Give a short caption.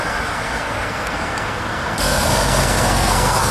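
Steady road and traffic noise from the race escort vehicles.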